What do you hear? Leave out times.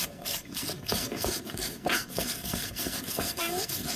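A wooden-handled metal shredder scraping raw pumpkin flesh into strands inside a halved pumpkin: scattered scrapes and knocks.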